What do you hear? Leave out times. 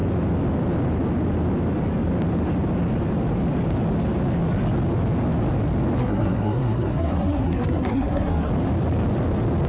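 Jet airliner cabin noise in flight: a loud, steady roar of engine and airflow, heaviest in the low end, with no break.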